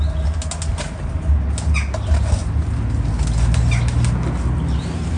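Young Labrador puppy gnawing on a cardboard paper towel tube: the cardboard crackles and crunches in short spells of clicks, over a steady low rumble.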